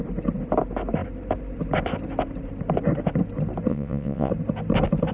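Irregular knocks and rattles inside a moving Toyota car's cabin, over a steady low engine hum, as the car is driven forward.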